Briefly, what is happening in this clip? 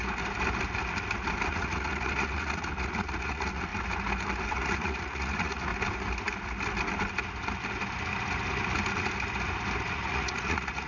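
360 sprint car's V8 engine running steadily at low speed, with no hard revving, as the car rolls slowly off the track.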